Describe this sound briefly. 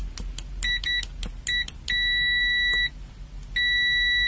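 Chauvin Arnoux CA5215 multimeter's continuity beeper sounding as continuity is detected.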